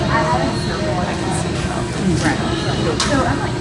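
Indistinct voices of people talking in the background, with no clear words, and a single sharp click about three seconds in.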